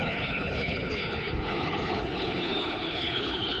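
Loud jet aircraft flying past at an air show, a heavy roar with a high engine whine that drops steadily in pitch as it goes by.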